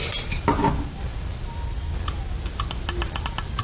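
Light metallic clicks and clinks from hand tools and carburetor linkage being handled: two sharp clicks in the first second, then a quick run of faint ticks later on.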